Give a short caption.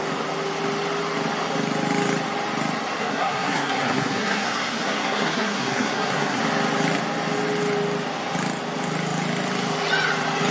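Diesel engines of excavators working on a construction site, running steadily with held tones that waver a little in pitch.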